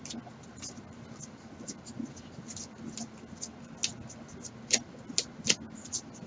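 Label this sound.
trading cards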